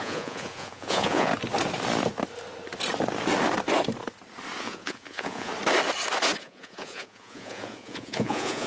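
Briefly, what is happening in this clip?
A brake pedal being pumped by foot.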